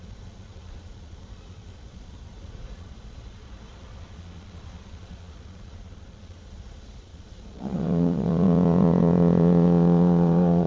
Rijeka, Croatia, Sunday Work - Sunday Work
AKG C414 Blumlein
23 March 2013, ~13:00